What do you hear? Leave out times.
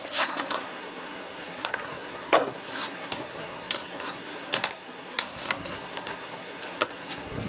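Handling sounds of a cardboard box being opened and a rolled rubber-backed RGB mouse pad being taken out and unrolled: scattered taps, scrapes and rustles.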